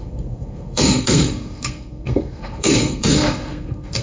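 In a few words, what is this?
torque wrench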